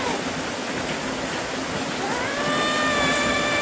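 Cat meowing: the end of one call falls away right at the start, and a long, drawn-out meow begins a little past halfway and holds steady. Under it runs a steady hiss of heavy rain.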